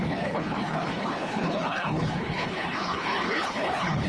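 Crowd chatter: many voices talking at once, with one voice calling out, rising and falling in pitch, about two seconds in.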